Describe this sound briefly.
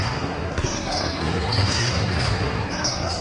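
Basketball being dribbled on a hardwood court, with sneakers squeaking as players run, in a large, mostly empty gym.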